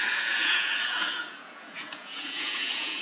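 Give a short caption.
A man's slow breathing picked up close on a headset microphone: about four faint, hissy breaths, with a few small clicks between them.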